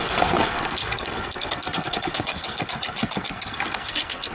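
Hand ratchet clicking rapidly as a bolt on the truck's tailgate bracket is turned, about seven or eight clicks a second, starting about a second in after some handling sounds.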